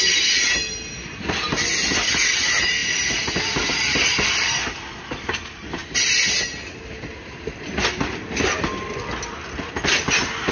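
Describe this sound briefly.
Passenger coaches rolling slowly past close by, the wheels clicking over rail joints.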